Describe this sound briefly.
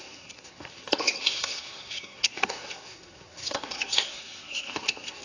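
Tennis ball struck by rackets and bouncing on a hard court, with short shoe squeaks, in rallies.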